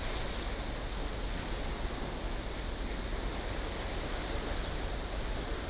夫人村, Nangan Township - Near the sea
Sound of the waves, Housing renovation, Standing on the rocky shore